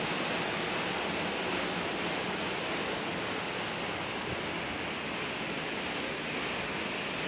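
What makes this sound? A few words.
rushing water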